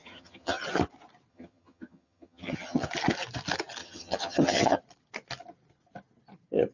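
Trading-card box packaging being handled and torn open: scattered clicks and taps, then a rustling, tearing stretch from about two and a half seconds in that lasts about two seconds.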